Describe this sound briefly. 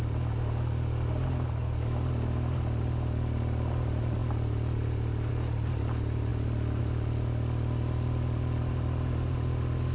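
BMW R1200GS boxer-twin engine running steadily while riding along a gravel track, with a deep steady rumble underneath.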